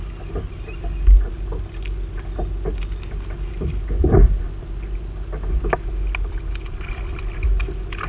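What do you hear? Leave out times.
Bumps and knocks of gear against a sit-on-top fishing kayak, with water moving around the hull, as an angler works a spinning rod and reel.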